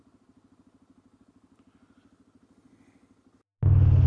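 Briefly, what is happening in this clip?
Motorcycle engine idling with a quick, even beat.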